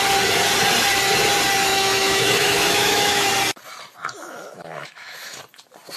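Electric hair dryer blowing at a pug: a loud, steady rush of air with a held whine, which cuts off abruptly about four seconds in. Then come quieter, scattered small sounds from two pugs as one licks the other.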